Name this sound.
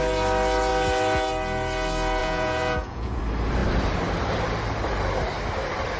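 train horn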